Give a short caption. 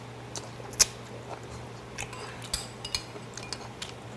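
Metal spoon clinking and scraping irregularly against a small bowl as a man eats, with quiet chewing between spoonfuls, over a low steady hum.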